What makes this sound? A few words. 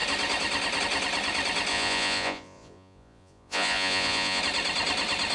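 motorcycle engine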